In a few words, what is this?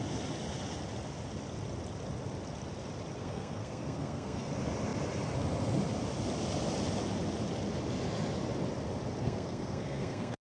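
ocean waves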